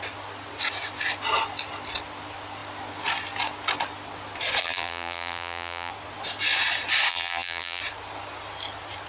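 Fingers handling and turning a gem-set silver ring close to the microphone: faint scratchy rubbing of skin and metal in four short spells, the longest and loudest about seven seconds in, then a few soft ticks near the end.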